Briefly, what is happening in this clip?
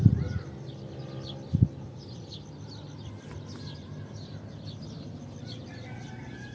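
Outdoor rural ambience of birds chirping over and over, with a few gliding calls and several low thumps scattered through.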